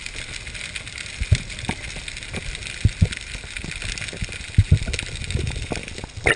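Underwater sound of a speared white seabream thrashing on a spear shaft: irregular low knocks over a steady hiss, with a few loud sharp clicks about six and a half seconds in.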